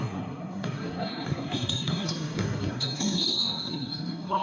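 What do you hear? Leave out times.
Basketball game sounds in a large echoing gym: the ball bouncing on the hardwood floor, a few short high squeaks, and players calling out indistinctly.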